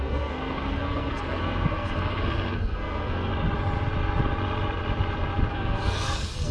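Off-road trial truck's engine running hard under load as the truck climbs a steep dirt bank, a steady drone, with a brief hiss near the end.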